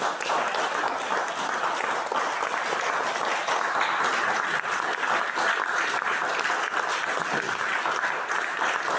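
Steady, sustained applause: many hands clapping without a break.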